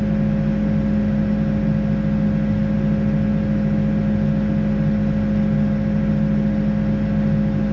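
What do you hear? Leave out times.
Backhoe's diesel engine running at a steady speed, heard from inside the cab, with the boom held still. An even hum carries two steady tones that never change in pitch.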